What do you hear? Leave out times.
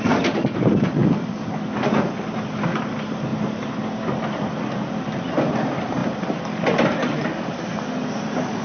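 Sumitomo tracked excavator's diesel engine running steadily, with irregular sharp clanks and knocks of the bucket against rocks and rubble as it digs.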